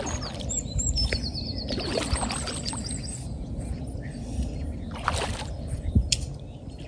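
Trout splashing at the lake surface now and then, over a steady wind rumble on the microphone. Small birds call, with a quick run of high chirps in the first half.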